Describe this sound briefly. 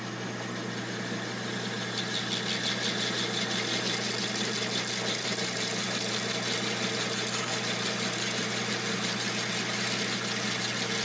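Metal lathe running at a steady speed with a steady hum, while a twist drill in the tailstock chuck bores out the worn pin hole in a hit-and-miss engine's igniter trip.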